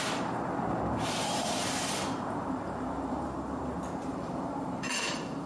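Two puffs of breath blown out around a hot mouthful of food, then a single clink about four and a half seconds in as a metal fork is set down on the plate.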